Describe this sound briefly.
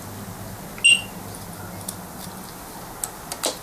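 A steel circlip being sprung onto the idler gear's shaft.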